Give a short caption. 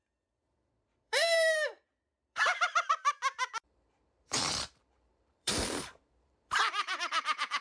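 A quick run of comic noisemaker sounds: toots from a plastic toy horn, squealing and sputtering air from a balloon, and a squawk from rubber chickens. About seven separate short sounds with gaps between them. Some slide down in pitch, and two rattle in a fast stutter.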